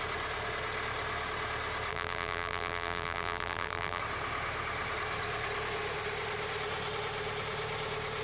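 Fishing boat's engine running steadily under way, a loud constant drone with a steady mid-pitched hum, over water rushing along the wooden hull.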